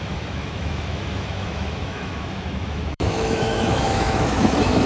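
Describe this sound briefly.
City street ambience.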